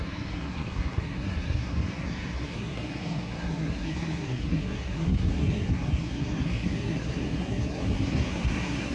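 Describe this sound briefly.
Jet engines of a Volotea Airbus airliner at idle thrust while it taxis close by.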